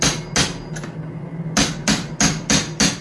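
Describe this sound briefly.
Repeated sharp hammer-like metallic taps in quick runs of several strikes, some leaving a brief ring, while chainsaw parts are fitted back together on a workbench.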